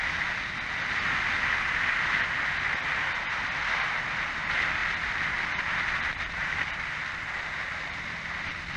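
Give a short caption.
Kawasaki Ninja parallel-twin sportbike at speed, heard from an onboard camera: heavy wind rush over the microphone with the engine running underneath.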